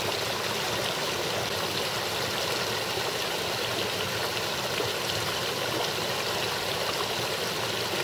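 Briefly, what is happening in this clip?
Partly frozen brook splashing steadily over rocks between shelves of ice and snow.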